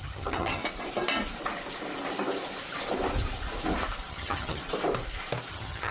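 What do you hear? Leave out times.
Irregular light knocks and scuffs of someone moving about and handling a woven bamboo tray, over a low, uneven rumbling noise that comes and goes.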